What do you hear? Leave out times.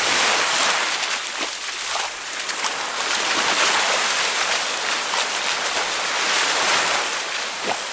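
Waves washing in and receding.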